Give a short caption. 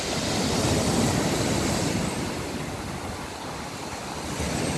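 Small sea waves breaking and washing up a sandy shore, with wind rumbling on the microphone.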